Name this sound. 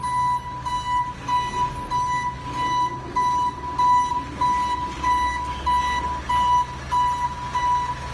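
garbage truck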